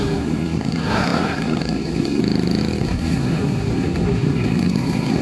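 A small engine running steadily, its pitch wavering slightly.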